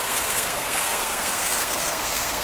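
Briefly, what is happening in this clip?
Steady rushing and splashing of running water from small fountain jets, an even hiss that holds at one level throughout.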